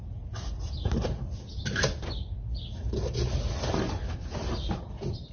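Cardboard box being handled and pulled open by hand: irregular rustling and scraping of the cardboard, with a sharp tap about two seconds in.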